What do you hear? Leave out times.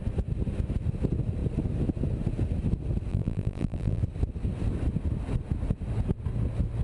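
Mazda MX-5's four-cylinder engine heard from the open-top cockpit under hard driving.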